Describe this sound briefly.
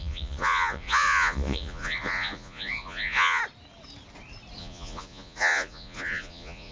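A flock of house crows cawing, many harsh calls overlapping and following one another without a break.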